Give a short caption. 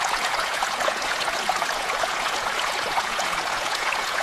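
Small mountain stream running over rocks, a steady rushing babble with no change throughout.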